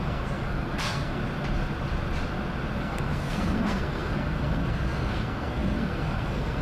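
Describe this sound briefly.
Steady low background rumble.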